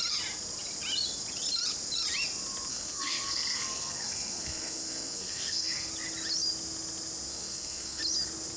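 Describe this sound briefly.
A steady high-pitched insect chorus, with birds chirping in short calls throughout and a few falling whistles.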